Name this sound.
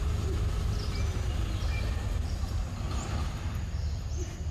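vehicle engine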